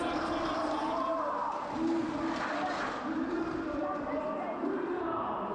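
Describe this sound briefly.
An indistinct voice carrying through the indoor arena, likely over the public-address system, with no clear words and a steady background of hall noise.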